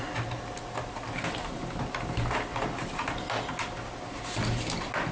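Scattered light plastic clicks and taps, about one a second: fingers and a fingernail working at the edge of a Dell Inspiron 15R laptop's plastic palm rest to free the clips that hold it.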